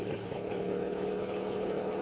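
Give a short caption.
Yamaha MT-10's crossplane inline-four through an aftermarket Austin Racing exhaust, the bike being ridden: the engine note repeatedly rises and falls, with sudden jumps in pitch at gear changes.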